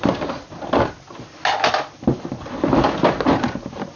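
Irregular knocks, bumps and scraping clatter of objects being handled.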